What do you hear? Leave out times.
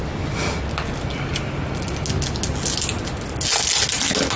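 Plastic clicking and crinkling as a lip crayon sample is worked open by hand.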